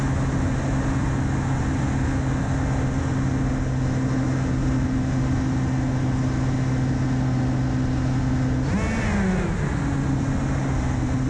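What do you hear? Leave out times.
Steady buzz of the S800's 2212 1400KV brushless motor driving an 8x6 APC propeller, heard on board over a rush of air.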